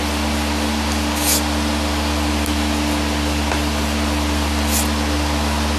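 Steady low electrical hum, with three short scratchy strokes of a pen nib on paper: one about one and a half seconds in, one past the middle and one near the end, plus a couple of faint clicks.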